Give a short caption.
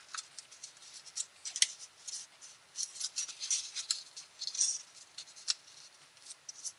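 Sheet of colored copy paper crinkling and crackling as it is folded and creased by hand, in irregular crisp rustles.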